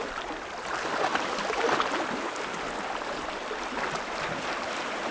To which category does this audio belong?
Soundscapes > Nature